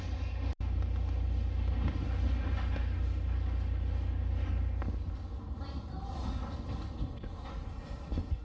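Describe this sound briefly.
Passenger train running, heard from inside the carriage: a steady deep rumble with wheel and track noise.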